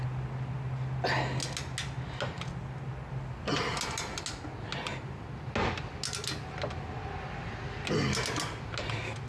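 A click-type torque wrench ratcheting in short bursts of quick clicks as it tightens the 21 mm strut-to-knuckle nuts toward 103 ft-lb. One sharp, loud knock comes about five seconds in.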